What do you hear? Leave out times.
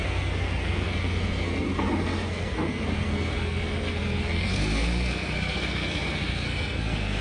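Heavy diesel engines running: a truck-mounted crane working close by and trucks passing on the highway.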